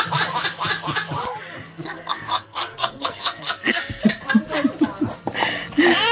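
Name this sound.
baby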